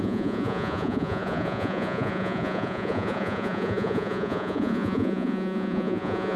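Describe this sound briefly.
Dirt bike engine running under riding load, its revs rising and falling again and again as the throttle is worked.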